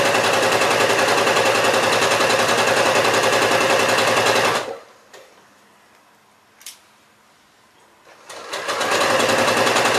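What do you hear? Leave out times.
Domestic electric sewing machine stitching a straight seam through fabric.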